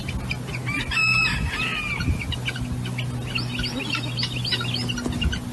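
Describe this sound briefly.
Birds calling in many short, quick chirping and clucking notes over a steady low hum.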